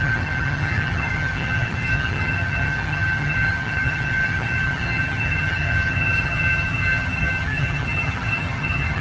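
A passing train: a steady low rumble with a high, ringing squeal that keeps dropping out and coming back.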